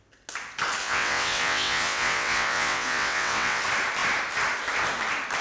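Audience applauding, starting suddenly just under half a second in and beginning to die away near the end.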